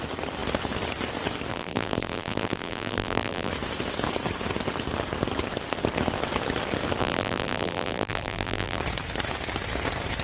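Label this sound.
rain on tent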